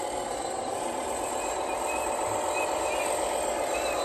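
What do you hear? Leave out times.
Radio-controlled Cat 980L wheel loader model driving across paving stones.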